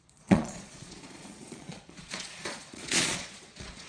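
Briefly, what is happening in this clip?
Cardboard shipping box being opened by hand: packing tape cut and torn, cardboard flaps scraped and pulled open, with irregular sharp knocks and taps against the box.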